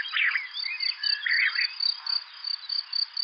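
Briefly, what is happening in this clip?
Male common quail calling: loud short call phrases in two bouts of three, over a steady high-pitched cricket trill.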